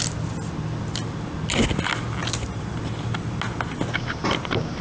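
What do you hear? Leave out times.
Crumpled paper receipt rustling and crinkling as it is handled and flattened by hand.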